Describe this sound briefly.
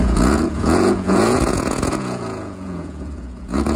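Straight-piped VW Beetle engine idling steadily.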